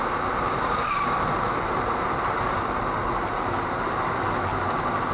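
Steady running noise of a Škoda Rapid 1.6 MPI car heard from inside the cabin, picked up very loud by a dashcam microphone. Two brief clicks, about a second in and near the end.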